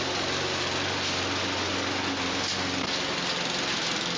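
Gardenline 140cc petrol lawn mower with a Briggs & Stratton engine running steadily while cutting grass, its note shifting slightly about three seconds in.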